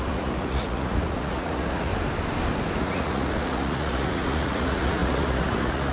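Steady rush of ocean surf with wind buffeting the microphone, an even roar without any distinct events.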